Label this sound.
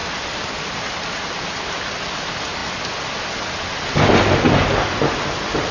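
thunderstorm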